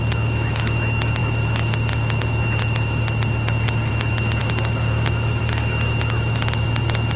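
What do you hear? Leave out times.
Steady low drone of a Cessna 172E's Continental O-300 six-cylinder engine and propeller in flight, heard in the cabin audio with a faint steady high whine and fine rapid clicking over it.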